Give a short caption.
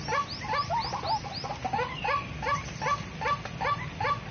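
White-breasted waterhen calling.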